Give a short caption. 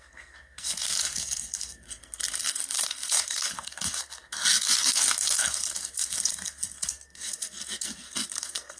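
Packaging being torn open and crinkled during food preparation.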